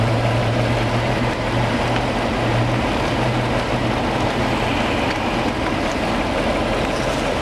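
Mercedes E420's V8 engine idling steadily, heard from close beside the engine bay.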